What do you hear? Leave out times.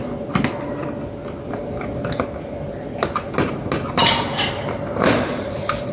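Hands handling wires and tools at a panel of DIN-rail breakers and fuses: scattered clicks and light taps.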